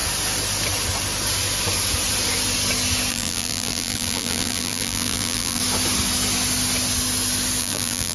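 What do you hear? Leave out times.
Automatic flat-bottle filling, plugging and capping machine running.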